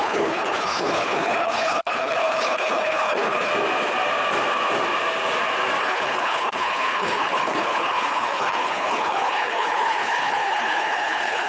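A JR East E531-series electric train pulling into a station platform and braking. The whine of its inverter motor drive falls slowly and steadily in pitch over the rolling noise of its wheels on the rails.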